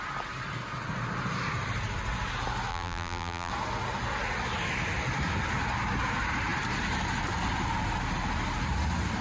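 Engine of a 2012 Ford F-250 Super Duty running steadily, heard from inside the cab. It gets a little louder in the first couple of seconds, then holds even.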